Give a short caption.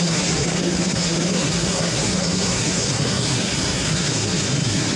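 A steady low mechanical hum, continuous and even throughout.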